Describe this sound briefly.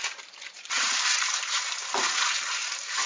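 Firm tofu being crumbled and mashed by hand in a stainless steel bowl: a dense, steady crackle of a disposable plastic glove crinkling and the tofu squishing, with a couple of sharper knocks along the way.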